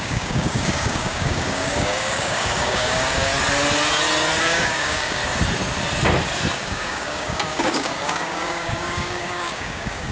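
Several racing kart engines accelerating on a wet track, their pitches rising in overlapping runs as the karts pull out of corners, over a steady hiss. Wind buffets the microphone.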